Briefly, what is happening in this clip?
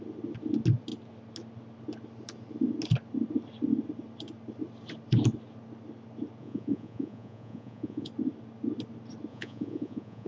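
Irregular clicks of a computer mouse, a few of them louder, over a faint steady low hum.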